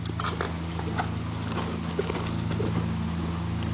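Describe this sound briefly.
A horse cantering on a dirt arena, its hoofbeats thudding.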